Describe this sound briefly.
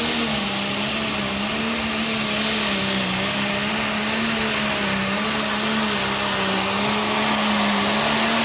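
International Harvester Pro Stock pulling tractor's turbocharged diesel engine running flat out under load as it pulls the sled. It is a steady drone that wavers a little in pitch.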